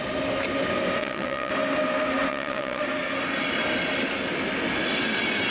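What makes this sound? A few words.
train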